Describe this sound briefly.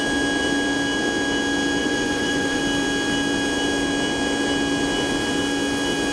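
Steady, unchanging drone of a Cessna 150 in cruise flight, a low hum with a few thin high tones held over it.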